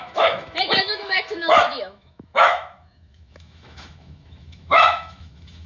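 A dog barking in a string of sharp barks, about six in the first three seconds and one more near the five-second mark. Under them is a low, steady rumble that grows from about halfway through, from the passing diesel freight locomotive.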